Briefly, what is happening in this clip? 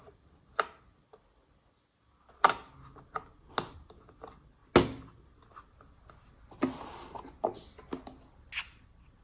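Small objects being handled by hand: scattered sharp clicks and taps.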